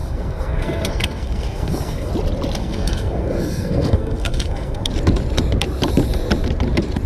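A small yellowfin croaker landed and flopping on wooden dock boards: a few sharp slaps and knocks in the second half, over a steady low rumble.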